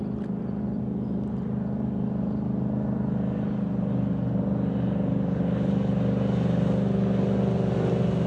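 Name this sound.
jet ski engine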